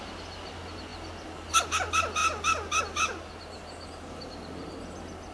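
Western gray squirrel giving its scolding alarm call: a quick run of seven sharp barks, about four a second, starting about two seconds in.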